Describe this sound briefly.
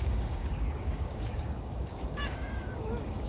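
Several short, high-pitched, meow-like cries from a small animal at rough play, some falling in pitch.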